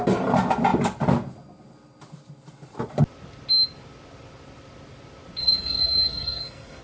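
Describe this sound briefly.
Air fryer basket clattering as it is pushed into the machine.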